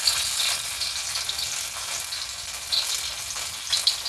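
Chopped garlic sizzling and crackling in hot desi ghee in a kadhai: the tempering (tadka) for a dal, with a steady hiss and a few small pops.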